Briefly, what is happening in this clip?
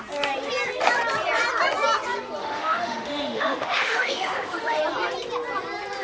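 Many children's voices talking over one another: the steady chatter of a busy classroom.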